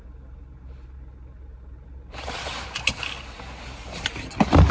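Inside a car: a steady low rumble, joined about two seconds in by a steady hiss that switches on suddenly. A few clicks follow, then loud thumps near the end as the phone filming is grabbed and handled.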